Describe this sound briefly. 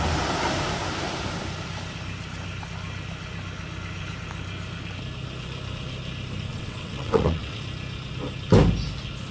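Diesel engines of heavy earthmoving machinery running and working under changing load.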